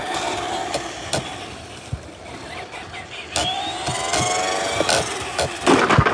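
Traxxas RC car's motor and drivetrain whining as it speeds across asphalt, the pitch rising twice as it accelerates, with tyre noise in between. A sharp knock comes about five and a half seconds in.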